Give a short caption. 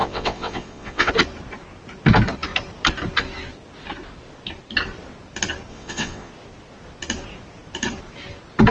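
Typing on a computer keyboard.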